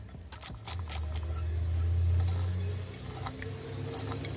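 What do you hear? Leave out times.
Small knife paring the green skin off watermelon rind in short strokes, heard as scattered sharp clicks and scrapes.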